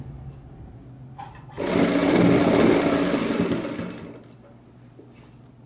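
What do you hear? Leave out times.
Domestic sewing machine stitching a seam through layers of fabric in two runs.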